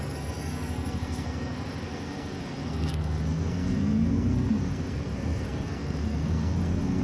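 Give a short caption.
Alexander Dennis Enviro400 double-decker bus's diesel engine, heard from inside the lower deck as the bus drives.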